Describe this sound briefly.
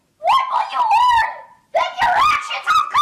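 High-pitched wavering vocal cries that slide up and down in pitch, coming in three bouts with short breaks between them.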